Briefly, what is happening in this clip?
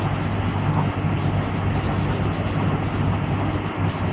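Steady room tone: a low, even hum under a soft hiss, with no distinct events.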